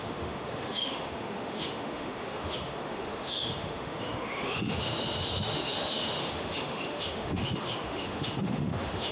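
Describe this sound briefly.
Wild birds singing and chirping in the trees: many short, quickly falling high calls, one after another.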